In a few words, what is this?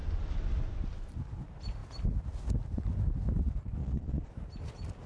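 waterfall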